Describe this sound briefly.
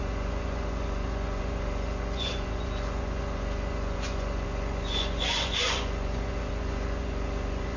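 A cordless drill is handled and set against a window frame, with a few short clicks and knocks.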